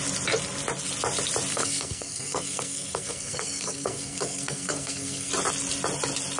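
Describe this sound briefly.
Garlic cloves sizzling in hot oil in a metal kadai as a metal spoon stirs them, clicking and scraping against the pan many times at irregular intervals.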